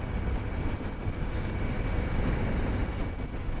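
Steady rumble of strong wind buffeting the microphone over the running engine and tyres of a Hero scooter cruising on a highway at about 60–70 km/h, with a faint steady whine.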